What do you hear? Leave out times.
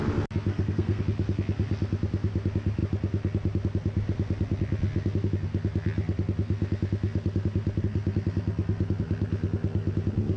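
A motorcycle engine idles close by with a steady, rapid beat.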